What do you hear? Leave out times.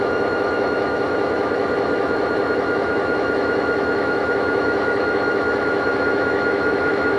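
Reading and Northern EMD diesel locomotive running as it moves slowly past at close range: an even, unchanging engine sound with a steady high whine over it.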